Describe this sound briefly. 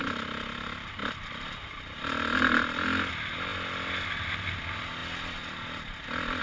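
Dirt bike engine revving up and down over and over as it rides a rocky trail.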